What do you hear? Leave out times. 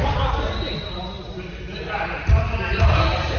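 A basketball bouncing on a hardwood gym floor, echoing in the big hall.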